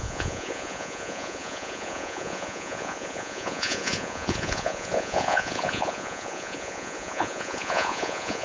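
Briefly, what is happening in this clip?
Shallow rocky stream flowing and trickling steadily.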